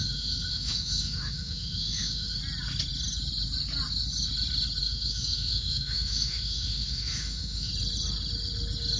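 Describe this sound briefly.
Steady high-pitched chorus of insects such as crickets or cicadas, rapidly pulsing, over a low steady background hum.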